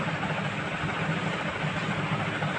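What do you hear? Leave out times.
Steady low background hum, even and unchanging throughout.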